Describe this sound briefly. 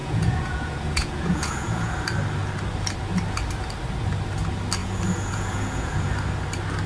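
Light, irregular plastic clicks and ticks as the clear ring of a ring maze puzzle is twisted and slid along the ridged plastic maze cylinder, its inner peg catching in the maze grooves, over a low steady hum.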